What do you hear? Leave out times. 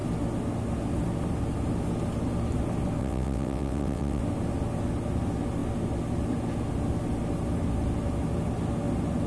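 Steady low machine hum that runs without change.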